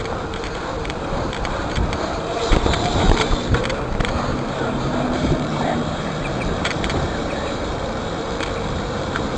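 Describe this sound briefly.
Mountain bike rolling over brick paving: a low rumble with scattered sharp knocks and rattles from the bike.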